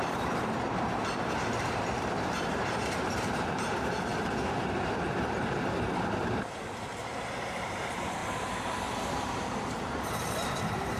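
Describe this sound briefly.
Trams running on street track, a steady rattle and rumble of steel wheels on the rails.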